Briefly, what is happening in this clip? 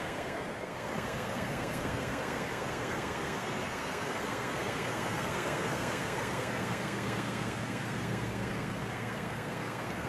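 Ocean surf breaking and washing up a sandy beach, a steady rushing wash.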